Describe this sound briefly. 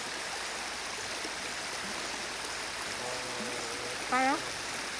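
River water running over a shallow riffle, a steady rush.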